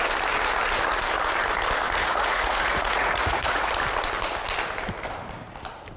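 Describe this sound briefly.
Audience applause.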